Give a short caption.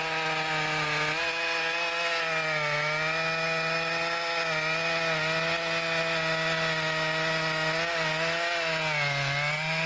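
Brand-new Stihl MS 881 Magnum, a 121.6 cc two-stroke chainsaw, running at full throttle and loaded down steadily as it crosscuts a large log, as part of breaking in the engine.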